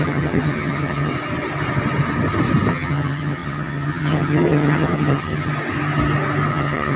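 An engine on board a fishing boat runs steadily with a low, even drone, and there is a brief louder knock or bump about halfway through.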